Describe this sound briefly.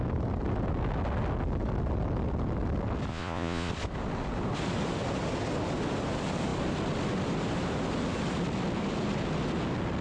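Freefall wind rushing over a skydiver's camera microphone.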